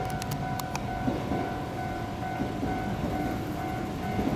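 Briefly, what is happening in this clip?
Shizuoka Railway 1000 series electric train (car 1008) approaching and passing close by.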